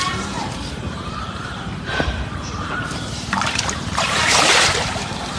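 Shallow muddy water sloshing as a man wades and moves his hands through it, with a louder splash about four and a half seconds in.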